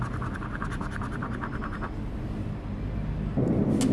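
Scratch-off lottery card being scraped, quick short strokes rubbing off the silver latex coating for about two seconds. Near the end there is a louder rustle of card being handled.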